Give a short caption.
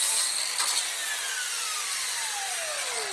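Angle grinder grinding the steel floor panel, running loud and steady.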